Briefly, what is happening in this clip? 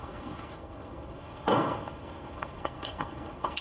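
Sharp metallic clinks and taps as the metal water pump pulley of a Kia Rio 1.4 engine is fitted back onto the pump hub by hand.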